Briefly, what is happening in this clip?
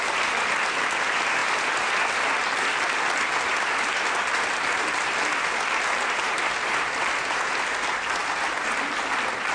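Theatre audience applauding.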